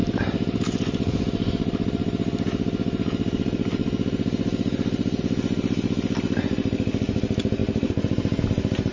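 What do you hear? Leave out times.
A small engine running at a steady, even idle, with no change in speed.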